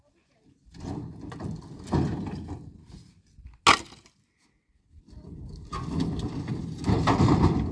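Dry firewood branches scraping and rattling as they are dragged about in a pickup truck's bed, with one sharp crack of wood about three and a half seconds in.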